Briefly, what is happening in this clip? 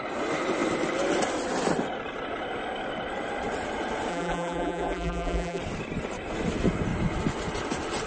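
A 1/8-scale RC Ford truck runs while it pushes snow with its front plow blade. The engine-like running sound is steady.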